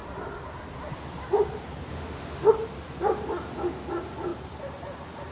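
Puppies yelping in short, pitched calls. One comes about one and a half seconds in, then a quick run of them from about two and a half to four and a half seconds in.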